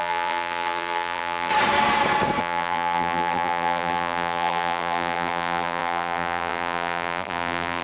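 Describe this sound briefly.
Fire engine's mechanical siren winding down.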